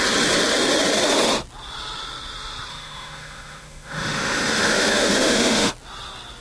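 King cobra hissing: two long hisses, each swelling over about a second and a half and then cutting off sharply, with fainter hissing between them.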